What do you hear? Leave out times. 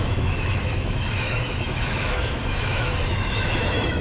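Double-stack intermodal container well cars of a freight train rolling past: a steady rumble of steel wheels on the rails.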